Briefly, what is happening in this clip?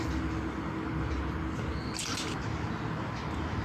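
Fibrous banana stem cut against the edge of a boti, a curved upright Bengali floor blade.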